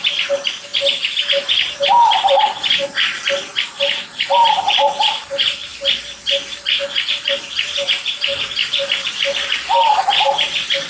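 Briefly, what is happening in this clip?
Forest ambience of insects and birds: a steady fast insect chorus, a bird repeating one low note at an even pace throughout, and six short, slightly falling calls from another bird.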